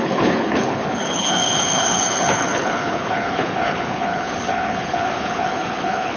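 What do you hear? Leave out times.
Hankai Tramway trams crossing a level crossing: the wheels squeal and clatter over the rails, with a low rumble as a tram goes by. Behind them the level crossing's warning bell rings steadily.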